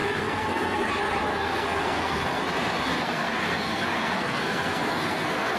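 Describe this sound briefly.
Pacific National grain train passing.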